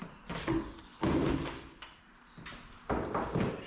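A few thuds and knocks, the loudest about a second in, from a cardboard box and a heavy wall-mount EV charger with its coiled cable being handled and set down.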